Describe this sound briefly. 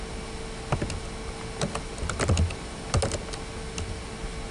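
Computer keyboard typing: scattered key clicks.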